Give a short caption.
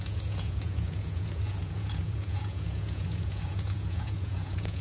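Pieces of edible gum (dink) frying in hot ghee in a nonstick kadhai, crackling and popping steadily as they puff up, while a wooden spatula stirs and scrapes them around the pan. A steady low hum runs underneath.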